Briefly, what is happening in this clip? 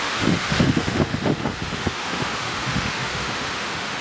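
Storm-force wind rushing through tall trees with driving rain, in a steady loud roar.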